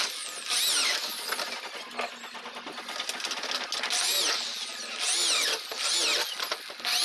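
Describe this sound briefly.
Corded electric drill with a 3/16-inch bit boring a row of screw holes through aluminum window profile. The trigger is squeezed in many short bursts, so the motor's whine rises and falls again with each hole.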